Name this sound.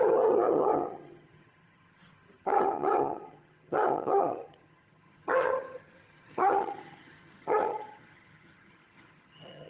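dog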